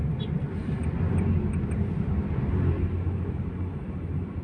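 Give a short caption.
Steady low rumble of a car's engine and tyres heard from inside the cabin while driving slowly in town traffic.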